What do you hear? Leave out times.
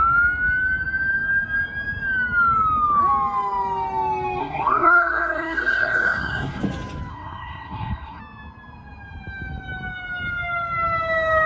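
Emergency vehicle sirens wailing and overlapping.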